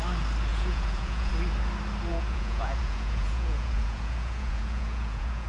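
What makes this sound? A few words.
vehicle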